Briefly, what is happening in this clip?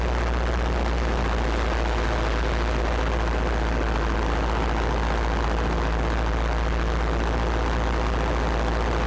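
Paramotor engine and propeller running steadily in flight, a constant loud drone with a strong low hum, heard from the pilot's harness.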